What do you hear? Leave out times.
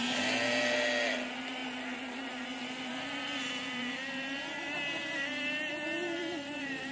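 Radio-controlled racing boat's small engine running at high revs, loudest as the boat passes close.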